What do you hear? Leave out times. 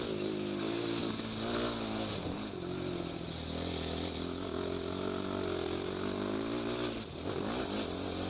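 Yamaha YFZ450 quad's single-cylinder four-stroke engine ridden hard on a dirt track, loud, its revs climbing and falling again and again as the rider accelerates, shifts and backs off.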